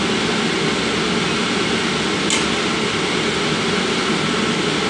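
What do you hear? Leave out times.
A steady whirring hum.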